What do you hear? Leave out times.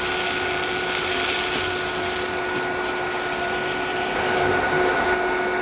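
Water poured from a plastic bottle onto a red-hot washing-machine motor pulley, sizzling into steam, over the steady whine of the induction heater.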